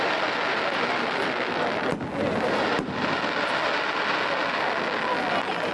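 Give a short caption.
Fireworks display: aerial shells bursting with several sharp bangs over a dense, continuous rush of noise.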